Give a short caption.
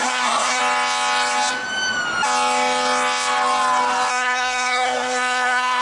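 Sirens of an LAFD fire apparatus and rescue ambulance convoy, several wailing at once, rising and falling and overlapping.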